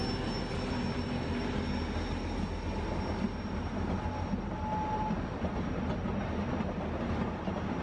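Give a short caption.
Diesel locomotive pulling a train away under load.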